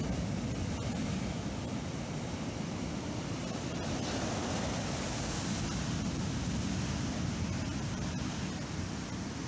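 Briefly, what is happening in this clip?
Heavy storm surf breaking and washing up the beach as a steady rushing noise, with wind rumbling on the microphone.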